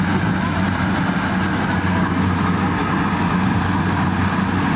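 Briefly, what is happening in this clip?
Compact tracked corn combine harvester running steadily as it cuts and threshes standing corn: a constant engine and machinery noise with a low, even hum.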